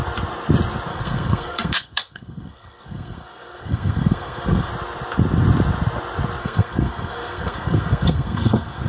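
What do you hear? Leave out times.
Close-miked eating of boiled king crab and lobster.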